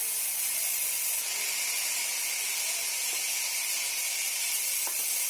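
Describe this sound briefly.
Sawmill band saw running and cutting through timber: a steady, loud noise that holds without a break.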